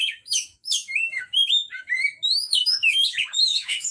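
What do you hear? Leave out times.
Oriental magpie-robin singing a loud, rapid run of varied whistles and chirps that starts abruptly.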